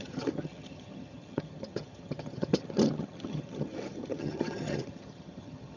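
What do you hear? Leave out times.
A cat rolling and rubbing against a carpeted scratching-post base on a wooden floor: scattered light clicks, taps and soft rustles.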